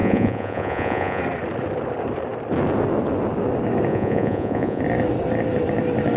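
Honda CD 100 single-cylinder motorcycle engine running on the move, with wind noise. It gets louder about two and a half seconds in.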